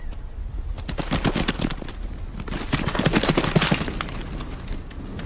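Bharal hooves clattering over rocky ground and loose stones as the animals bolt in alarm: a rapid, irregular run of sharp clicks and knocks that builds from about a second in, is thickest a little past the middle, then thins out.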